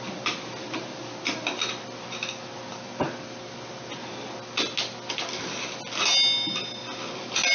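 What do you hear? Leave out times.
Light metal clicks and scrapes of a small hand tool picking a retaining washer out of a Jeep Wrangler YJ's Dana 30 front hub.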